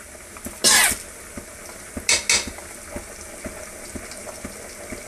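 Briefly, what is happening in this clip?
A steel ladle stirring sambar in an aluminium pot, scraping and knocking against the pot several times over a low steady background.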